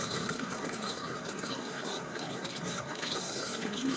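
A person chewing a soft, cream-cheese-filled protein crispy roll: quiet, close wet mouth clicks and smacks, many in quick succession.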